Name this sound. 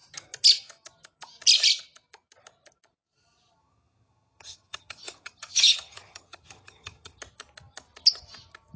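lovebird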